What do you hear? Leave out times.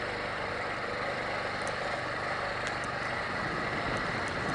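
Motorcycle engine running along a rough dirt track, with scattered knocks and rattles from the bumps.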